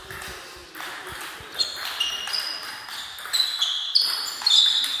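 Table tennis ball in a rally: a series of sharp clicks as it is struck by the bats and bounces on the table, a second or less apart.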